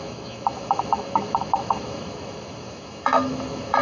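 Light clicks and taps of plastic as a tube is worked inside a small clear plastic container: a quick string of faint ticks about a second in, then a sharp click and rapid, louder clicking near the end, with a low steady hum coming in at the same time.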